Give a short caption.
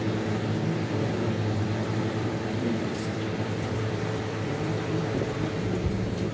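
Steady low hum of a running electric motor, such as a fan or appliance, with no change in pitch or level.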